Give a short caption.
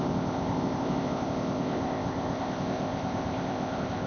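New Holland TC5050 combine harvester running steadily while harvesting barley: a continuous engine and machinery hum.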